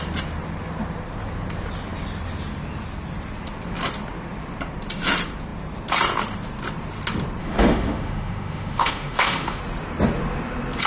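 Irregular plastic clicks and knocks from a kitten batting at and clambering on a plastic ball-track cat toy with a spring-mounted mouse, with one duller, louder thump about seven seconds in.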